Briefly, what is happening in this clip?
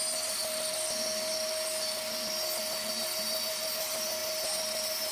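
CNC router spindle running with a steady whine while an end mill cuts lettering pockets into an end-grain hardwood board.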